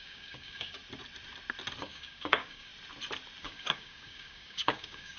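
Plastic cover of a Logitech Z506 subwoofer's amplifier panel being worked loose by hand: scattered sharp plastic clicks and snaps as it comes free, the loudest about two seconds in.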